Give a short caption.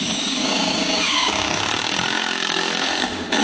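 Cordless drill-driver sinking wood screws one after another through 3/4" plywood cleats into 2x4 platform legs.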